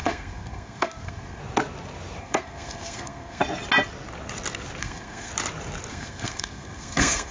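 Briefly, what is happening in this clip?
A large knife chopping through a whole shark on a wooden stump.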